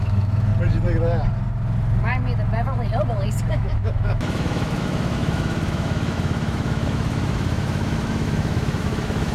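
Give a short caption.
An engine runs steadily while riding in a small utility cart.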